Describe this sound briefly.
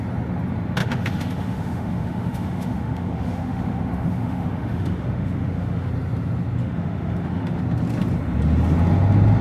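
HGV container lorry's diesel engine heard from inside the cab: idling steadily in stationary traffic.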